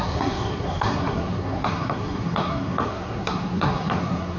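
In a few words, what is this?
chalk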